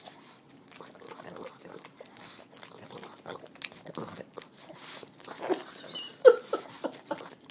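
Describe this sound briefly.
A pug licking and smacking her lips with peanut butter stuck in her mouth.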